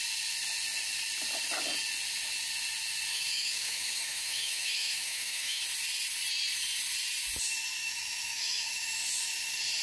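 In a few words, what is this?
insects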